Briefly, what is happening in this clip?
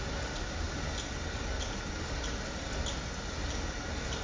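Air bike's fan wheel whirring steadily under easy pedaling at about 44–45 RPM.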